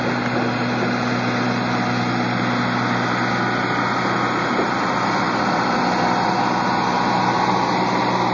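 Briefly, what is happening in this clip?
Passenger exhibit cars of a Norfolk Southern train rolling slowly past at close range: a steady hum and rumble of wheels on the rails.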